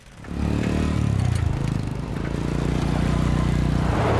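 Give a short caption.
Road traffic.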